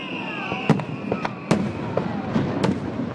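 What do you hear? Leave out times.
Aerial fireworks display: a quick, irregular run of bangs and pops from shells bursting overhead.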